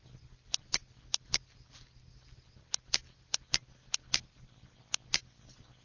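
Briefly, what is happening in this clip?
Dozens of sharp, irregular clicks from a computer mouse and keyboard, often in quick pairs, over a faint steady low hum.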